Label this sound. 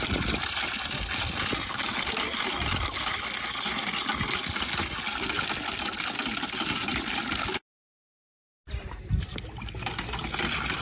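liquid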